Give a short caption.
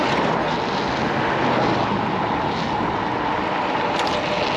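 Wind buffeting the microphone and road noise from a Kaabo Wolf King GT dual-motor electric scooter ridden fast.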